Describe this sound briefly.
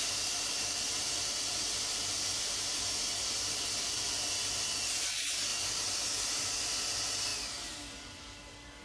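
Power saw running steadily while cutting a wooden jigsaw puzzle.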